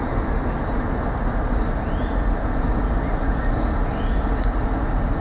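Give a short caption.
Birds chirping now and then over a steady low rushing noise.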